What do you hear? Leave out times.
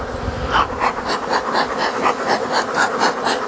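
Mass of honeybees buzzing loudly over an open hive just after being shaken into it, with a quick, even run of bee-smoker bellows puffs.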